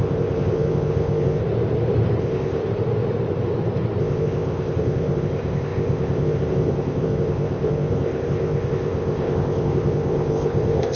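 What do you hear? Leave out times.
Steady drone of a vehicle driving at highway speed: engine and tyre road noise, unchanging throughout.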